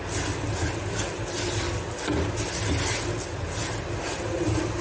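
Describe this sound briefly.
Spatula scraping and stirring thick besan roasting in ghee in a nonstick kadhai: repeated soft scraping strokes.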